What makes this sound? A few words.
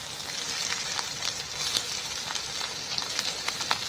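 frying meat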